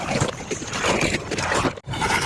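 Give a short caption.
Diesel tractor engines running under load across quick cuts.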